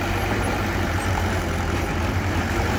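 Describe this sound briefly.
Diesel engine of earthmoving machinery running steadily at a low drone.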